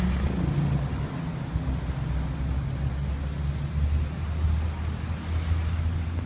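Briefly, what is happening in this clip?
Duewag MGT6D low-floor tram standing at a stop, its on-board equipment giving a steady low hum.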